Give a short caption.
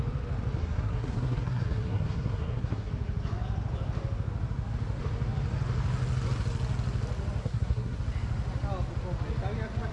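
Busy street noise: motorcycle and scooter engines passing, with people talking.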